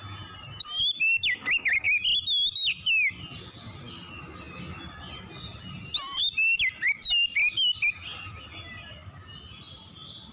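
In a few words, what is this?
magpie-robin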